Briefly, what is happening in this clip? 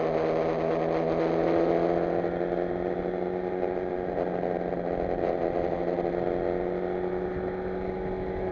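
Yamaha FZR1000 inline-four motorcycle engine running at steady cruising speed, its pitch shifting a couple of times as the throttle changes.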